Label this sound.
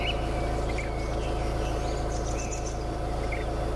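bird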